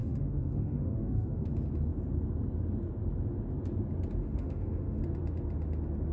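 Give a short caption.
A car's steady low road and tyre rumble while driving.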